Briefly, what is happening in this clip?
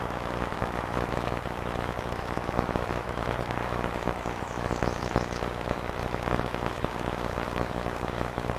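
Steady hiss with an electrical hum and crackle, typical of the audio track of an old analog camcorder; no single event stands out.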